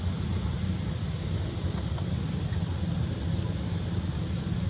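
Steady outdoor background noise: a low rumble under a continuous high hiss, with a single brief click about halfway through.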